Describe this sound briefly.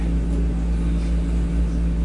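A steady low machine hum.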